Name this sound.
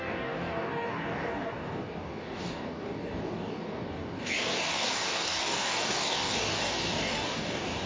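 core drill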